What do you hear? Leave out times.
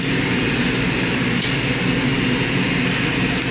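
Steady machine hum.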